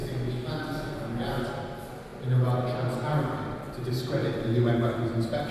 TAIPEI FINE ARTS MUSEUM - soundwalk
walking in the MUSEUM, Sony PCM D50 + Soundman OKM II, Best with Headphone( SoundMap20120929- 21)
信義區, 台北市 (Taipei City), 中華民國, 29 September 2012, 14:52